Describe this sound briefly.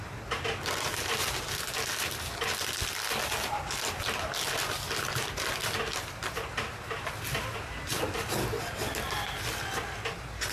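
Potting mix poured from a plastic tub into a black plastic nursery bag and pressed down by hand: the soil sliding and the thin plastic bag rustling.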